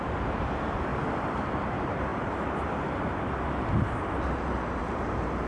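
Steady rushing of a light sea wind and small waves breaking on a pebble beach, with wind buffeting the microphone and a brief low bump about three and a half seconds in.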